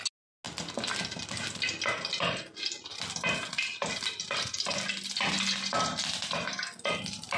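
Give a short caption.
Whole spices frying in hot oil in an aluminium pot, stirred with a wooden spatula, making irregular scrapes and taps against the pan.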